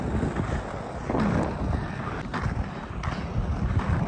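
Wind on the microphone over the steady rumble of inline-skate wheels rolling on an asphalt path.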